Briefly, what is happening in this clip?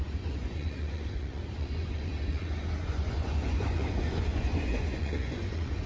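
Freight train cars rolling past close by: a steady loud rumble and clatter of steel wheels on the rails.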